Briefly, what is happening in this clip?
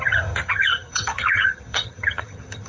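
Budgerigars chirping and chattering in short, quick calls, with small clicks among them.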